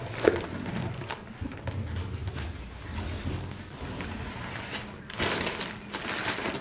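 A large sheet of paper transfer tape rustling as it is peeled off a vinyl-lettered sign and crumpled up by hand, loudest near the end as the sheet is balled up.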